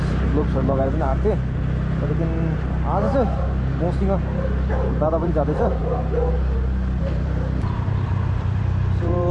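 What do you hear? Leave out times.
Motor scooter engine running steadily while riding, with a person's voice talking over it at intervals.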